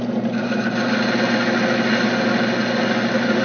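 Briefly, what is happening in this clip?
South Bend 9-inch belt-driven metal lathe running with a steady hum.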